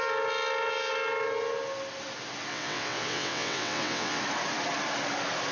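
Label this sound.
freight train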